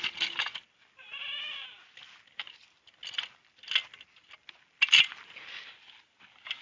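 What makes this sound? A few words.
log tool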